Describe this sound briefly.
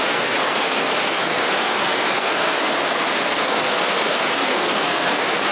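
Water pouring off the edge of a concrete roadside shelter and splashing down in a steady rushing hiss, with little low rumble and no change in level.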